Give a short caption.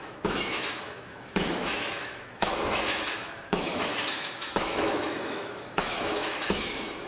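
Gym weights clanking in a steady rhythm.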